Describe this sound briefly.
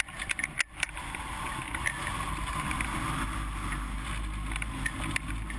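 Wind and airflow rushing over the microphone of a camera mounted on a hang glider in flight: a loud, steady rush with a heavy low rumble, in strong, gusty wind.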